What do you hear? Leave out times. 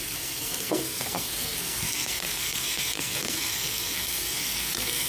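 Steady hiss of a stainless steel pot heating on the stove, with scattered light clicks and knocks as whole round scad are laid by hand into the pot over raw vegetables.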